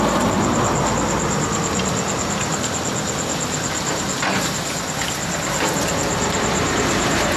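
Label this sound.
road traffic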